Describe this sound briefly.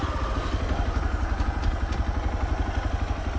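Hero XPulse 200's single-cylinder engine running as the motorcycle is ridden along a dirt trail. The engine note rises and falls a few times with the throttle.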